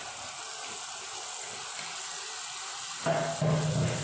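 Onions and freshly added tomato purée sizzling in hot oil in a non-stick frying pan, a steady hiss. About three seconds in there is a brief, louder sound.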